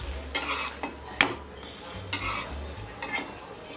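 A steel spatula scraping and clicking against a nonstick tawa as it presses an uttapam, with the batter sizzling in the hot pan. A few sharp clicks stand out: one about one and a half seconds in and another near the end.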